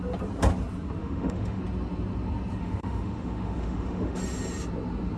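Steady low rumble of the moving sleeper train heard from inside its shower room. A sharp clack of the door lock comes about a second in. Later, the shower card reader's motor whirs twice briefly as it draws the shower card in.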